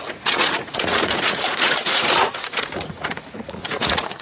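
Bottles and cans clattering and a bag crinkling as they are pulled out of a recycling bin: a dense, irregular run of knocks and rustles.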